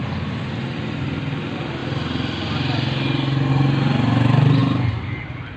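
A road vehicle's engine passing close by, growing louder to a peak near the end, then dropping away sharply.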